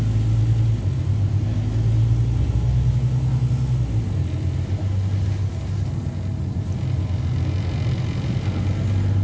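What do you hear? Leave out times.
Scania N230UB OmniCity bus's diesel engine and drivetrain running while the bus is under way, heard from inside the cabin near the rear. The engine note pulls and eases off a couple of times.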